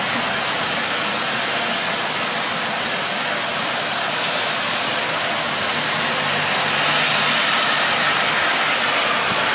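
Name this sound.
rain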